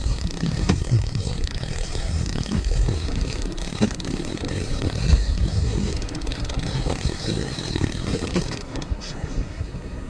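Steady low rumble of a boat motor with wind buffeting the microphone. Scattered knocks and clicks come from a heavy trolling rod and reel being handled.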